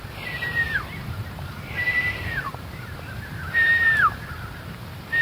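A bird calling over and over, four times: each call a held clear note that drops steeply in pitch at its end, about one every second and a half.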